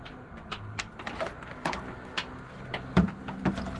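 A plastic battery-charger case and its cable being handled and set against a car's tyre and fender: a string of irregular clicks and knocks, the loudest about three seconds in.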